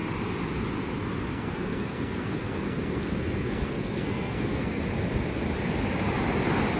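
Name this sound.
ocean surf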